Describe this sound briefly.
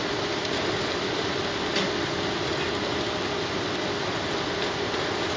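Engines and machinery of concrete-pouring equipment running steadily, the sound changing abruptly several times as the shots change.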